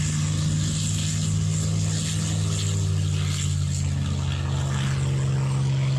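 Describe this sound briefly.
P-51 Mustang's Merlin V12 engine and propeller running steadily as the fighter taxis past.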